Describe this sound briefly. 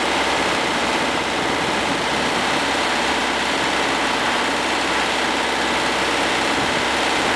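Hürlimann D70 tractor's diesel engine running steadily as it drives along the road, heard from the driver's seat.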